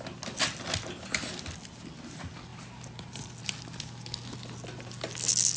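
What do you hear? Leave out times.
Crinkly dog toys being handled and shaken on a wooden floor.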